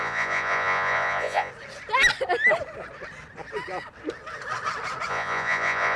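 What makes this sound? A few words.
goose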